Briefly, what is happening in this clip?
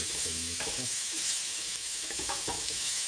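Chopped vegetables (bell pepper, garlic, carrot) sizzling in hot oil in a metal pan while being stirred, with a steady frying hiss and frequent short clicks and scrapes of the spoon against the pan.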